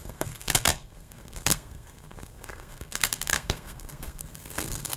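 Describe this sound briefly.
Velcro hook-and-loop strips sewn on a terry bath towel being scratched and pulled apart by fingers: an unbroken run of irregular, short crackling rips.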